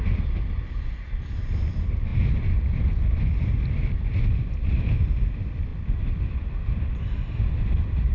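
Strong wind buffeting the microphone: a heavy, uneven low rumble that swells and eases.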